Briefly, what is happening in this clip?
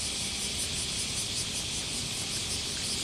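Cicadas shrilling in a steady, high-pitched pulsing chorus, over a low rumble from the diesel engines of a JR Shikoku 2000-series express railcar running at the station.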